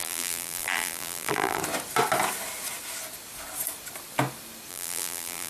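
Hollow rectangular PVC pipe being handled against a wooden table top: a short rattling scrape with a sharp knock about one and a half seconds in, and a duller knock past the middle.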